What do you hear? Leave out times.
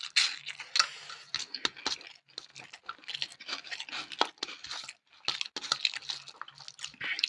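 Close-miked eating sounds: a person chewing mouthfuls of rice with fried egg fritters and crisp fried bari, crunching and smacking in irregular bursts. Fingers mix the rice on the steel plate between bites.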